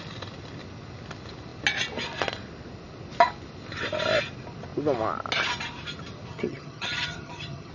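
A metal utensil scrapes and clinks against a frying pan as bacon is stirred and turned, with the sharpest clink about three seconds in. Bacon frying gives a steady background hiss underneath.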